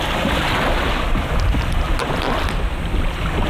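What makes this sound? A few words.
water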